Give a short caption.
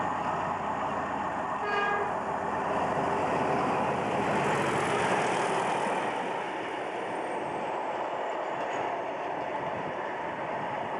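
A Class 31 diesel locomotive passes at speed hauling tank wagons.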